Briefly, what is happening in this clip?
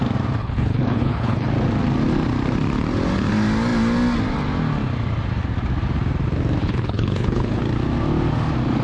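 Big single-cylinder four-stroke motorcycle engine being ridden, its revs rising and falling over and over.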